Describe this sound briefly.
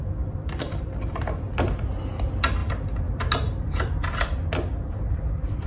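Scattered light clicks and taps of small hand tools on metal fasteners and plastic as the bolts holding a Honda CRF250L dirt bike's radiator shroud are undone.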